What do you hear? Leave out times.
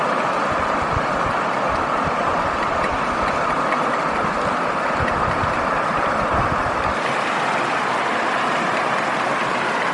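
Steady, even rushing of flowing river water, unchanging throughout.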